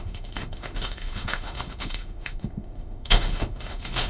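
Crinkling and tearing of a 2014 Panini Totally Certified football card pack's wrapper as a pack is opened, with cards being handled, and a sharp rip about three seconds in.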